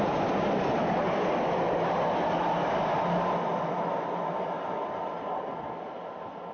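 LMS Jubilee class steam locomotive 45596 Bahamas and its coaches passing through the station at speed, with loud rushing noise and the clatter of wheels on rail. The sound fades from about four and a half seconds in as the train draws away.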